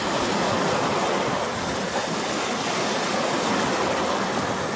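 Small lake waves breaking over a boulder and washing up a pebble beach: a steady rush of surf that cuts off suddenly near the end.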